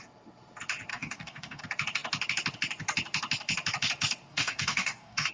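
Typing on a computer keyboard: two separate clicks near the start, then a fast run of keystrokes lasting about four and a half seconds.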